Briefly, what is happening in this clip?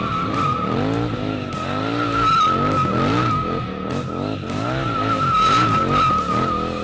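KTM Duke motorcycle drifting on asphalt: the sliding rear tyre gives a continuous high, wavering squeal.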